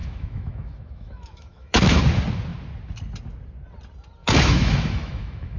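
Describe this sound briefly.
Artillery field guns firing a 21-gun salute, one round at a time.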